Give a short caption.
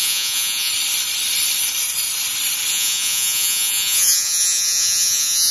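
Small oxy-gas jeweler's torch with a number 7 tip, its flame hissing steadily as it heats a sterling silver buckle for silver soldering. The hiss shifts a little in tone now and then.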